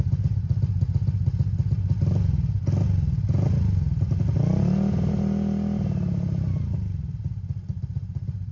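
A Yamaha Fazzio scooter's single-cylinder engine, bored out to 150cc and fitted with an aftermarket exhaust, running at idle with a loud pulsing beat. About four and a half seconds in it is blipped once, and the pitch climbs and falls back to idle within a couple of seconds. A few knocks are heard shortly before the blip.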